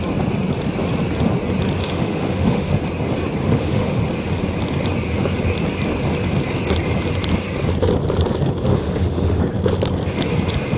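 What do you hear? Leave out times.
Wind noise on the action camera's microphone and the rumble of a mountain bike's tyres over a dirt trail at speed, with frequent short clicks and rattles.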